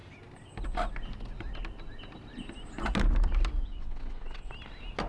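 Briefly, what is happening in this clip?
Birds chirping in a short run.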